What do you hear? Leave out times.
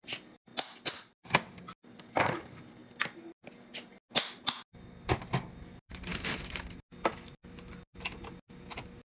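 Plastic-wrapped food packages and clear plastic bins being handled and set into a refrigerator.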